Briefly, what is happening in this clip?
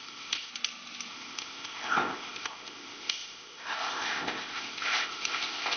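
Onion slices sizzling in hot oil in a stainless steel sauté pan, a steady hiss with frequent crackles and pops.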